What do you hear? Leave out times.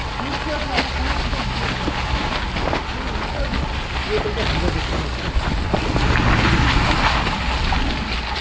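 Mountain bike rolling down a trail covered in dry leaves, with scattered rattles and clicks.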